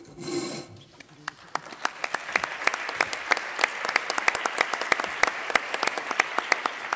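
Audience applauding: many hands clapping that build up about a second in, keep going steadily, and thin out near the end.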